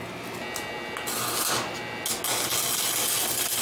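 Electric arc welding: the arc sputters in a few short bursts, then from about halfway through crackles steadily and louder as a weld is laid on the steel sculpture.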